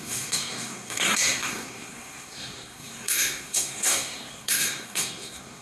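Hands handling electrical wires and a plastic wall switch socket: a string of short clicks and rustles, about eight or nine, the sharpest ones in the second half.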